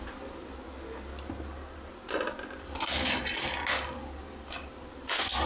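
Sharp clicks and taps of small objects being picked up and set down on a hard tiled worktop: a cluster about halfway through and another near the end.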